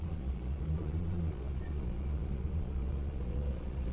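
Wright StreetLite DF bus under way, heard inside the passenger cabin: a steady low rumble, with a faint whine that rises slightly in pitch from about halfway through.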